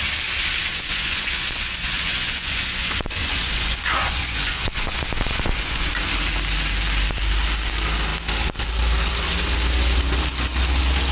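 Sliced onion and garlic sizzling in hot oil in a steel wok, with a steady hiss full of small crackles, while a metal spatula stirs and scrapes them against the pan.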